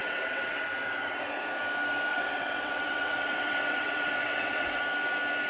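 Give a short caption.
Handheld electric blower running steadily to dry freshly painted work: a constant rush of air with a thin high whine from its motor.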